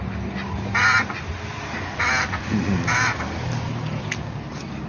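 Poultry giving four short, harsh, nasal calls about a second apart.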